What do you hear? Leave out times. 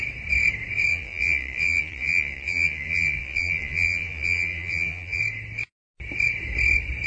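Cricket chirping.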